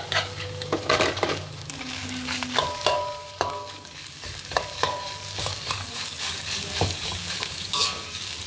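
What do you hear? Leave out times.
A metal spatula scrapes and clanks against a steel wok in repeated bursts of short metallic rings while scrambled egg and pounded aromatics sizzle.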